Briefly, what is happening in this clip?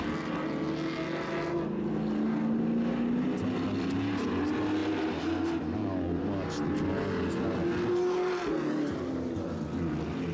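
Sportsman stock car engines racing on a short oval, two cars running close together. The engine note climbs on the straights and drops as they lift for the turns, over and over.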